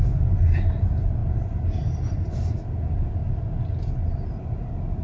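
Steady low rumble of a moving car heard from inside the cabin: engine and tyre noise while driving.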